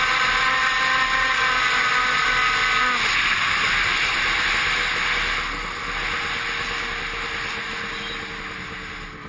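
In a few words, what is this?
snowmobile engine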